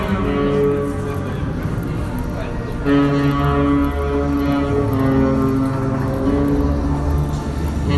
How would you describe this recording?
Walk through the underpass near Riga Central Market, passing a saxophone player. Recorded on Iphone SE.